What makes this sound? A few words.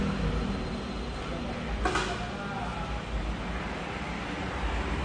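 car engine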